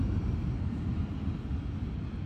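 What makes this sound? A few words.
freight train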